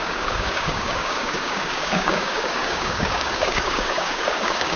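Shallow forest creek flowing over a rocky bed, a steady rush of running water.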